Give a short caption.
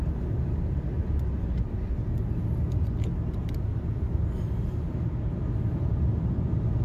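Car driving, heard from inside the cabin: a steady low road and engine rumble, with a few faint clicks.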